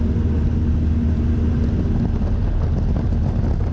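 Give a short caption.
Engine and propeller of a high-wing light aircraft droning steadily in cruising flight, heard from inside the cabin with a constant hiss of air over the airframe.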